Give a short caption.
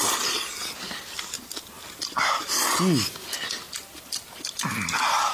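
People slurping and chewing hot pot noodles with chopsticks, in irregular wet bursts.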